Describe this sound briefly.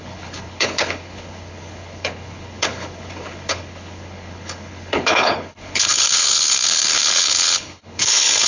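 Wire-feed welder arc running in short runs on steel patch plate, each run an even hiss.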